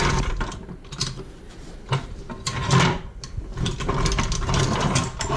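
Steel hydraulic floor jack being worked under the car, its handle and frame clanking and clicking in repeated strokes about once a second.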